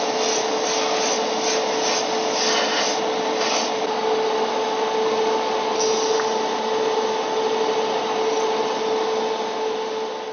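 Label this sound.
spray booth fan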